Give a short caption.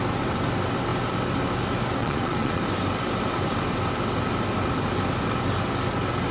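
Pellet stove running: a steady mechanical whir and hum of its blower fans.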